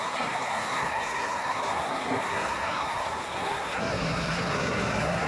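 Wind rushing over the microphone. About two-thirds of the way in, the sound cuts to the steady hum of an idling truck engine.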